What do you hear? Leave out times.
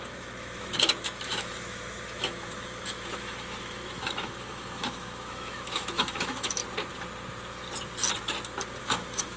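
JCB 3DX backhoe loader's diesel engine running steadily as the backhoe bucket digs through rocky soil. Scattered sharp knocks and clanks of stones against the bucket break in.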